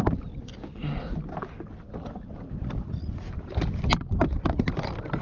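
Close knocks, clicks and rubbing from a camera being handled and swung around on a jet ski, with a steady low rumble underneath.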